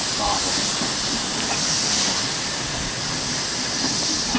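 Quarry Hunslet narrow-gauge steam locomotive letting off steam: a steady hiss that surges louder for a moment about halfway through.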